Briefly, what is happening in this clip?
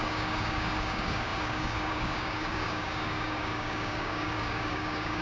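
Diesel engine of an XCMG truck-mounted crane running steadily under load as it hoists a precast concrete girder.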